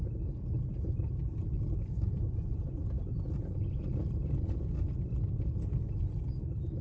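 Steady low rumble of a vehicle driving along a rough dirt track, with a few faint short high chirps above it.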